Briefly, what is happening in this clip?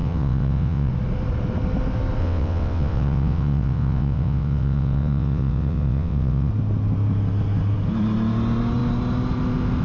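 A vehicle engine running steadily under way.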